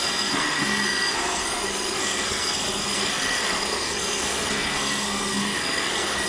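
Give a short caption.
Sanitaire SC679J commercial upright vacuum cleaner switched on.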